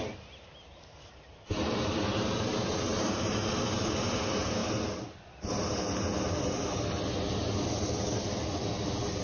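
Hot-air balloon propane burner firing in long blasts. A blast dies away just after the start, a new one cuts in abruptly a little under one and a half seconds in and fades about four and a half seconds in, and another cuts in half a second later and stops at the very end.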